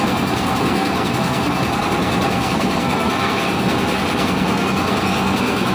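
Engine of a concrete lift mixer machine running steadily at a constant speed, driving the mixing drum.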